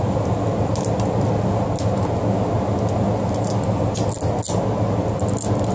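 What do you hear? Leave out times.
Fingers handling a black velcro hook-and-loop strap against the plastic edge of a small solar panel.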